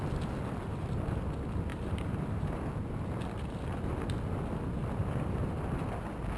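Wind rushing over the microphone of a moving bicycle, with the low rumble of its tyres rolling on a gravel trail and a few light clicks.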